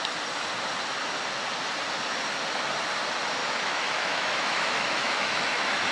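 Steady hiss of road traffic at a city intersection, heard from a distance, swelling slowly in the second half and changing abruptly just before the end.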